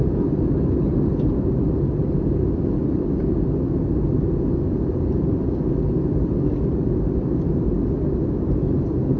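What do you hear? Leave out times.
Steady cabin noise of an Airbus A321neo airliner in flight: engine and airflow noise, mostly low in pitch and unchanging.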